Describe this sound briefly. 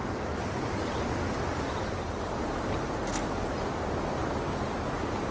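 Steady rushing of the fast-flowing Aare river, an even noise without a break.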